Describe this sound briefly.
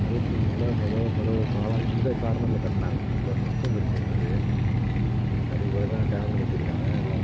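A steady low hum runs throughout, with quiet speech now and then over it.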